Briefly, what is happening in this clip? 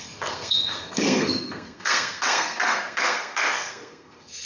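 Table tennis rally.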